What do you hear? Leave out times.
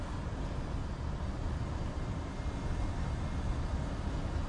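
Renault Twizy electric car driving at about 50 km/h, heard from inside its cabin.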